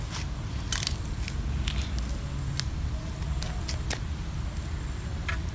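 Sparse, irregular light clicks and clinks of metal tongs and lumps of charcoal being handled in a metal charcoal grill, over a steady low rumble.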